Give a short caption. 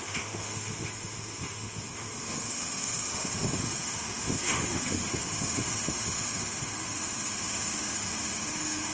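Diesel engines of dump trucks and a CAT E120 excavator running steadily as a Nissan UD dump truck drives up and the excavator works, with scattered knocks and clanks.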